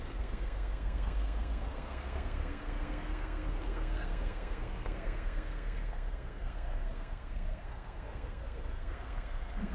Ramblas, Barcelona, Spain - walk the sreets
walking the streets of barcelona, near Raval. recorder: Zoom H4n, church audio binaurals mics (omni capsules), attached in each side of a pair of headphones.